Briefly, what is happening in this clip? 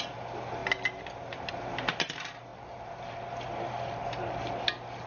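Knife blade prying at spice containers.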